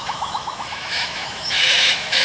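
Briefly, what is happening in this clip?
Rainforest animal calling: a held whistled note breaks into a fast run of short rising chirps that fades out.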